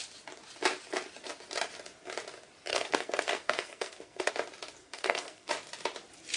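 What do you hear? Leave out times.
Dry, crinkly decorative filler being handled and sprinkled by hand onto a canvas.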